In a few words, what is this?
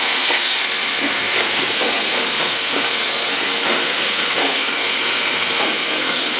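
train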